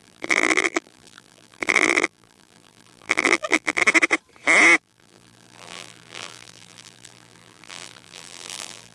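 Dux Pro Series single-reed duck call blown in a series of loud quacks: three drawn-out ones, then a quick run of short notes and one more, stopping about five seconds in. After that there are only faint field sounds over a low steady hum.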